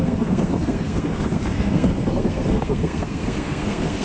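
Wind buffeting the microphone on an open boat deck at sea, a steady loud low rumble.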